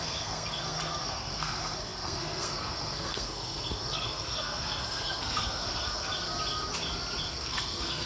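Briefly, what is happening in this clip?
Insects calling in the trees: a steady high-pitched buzz.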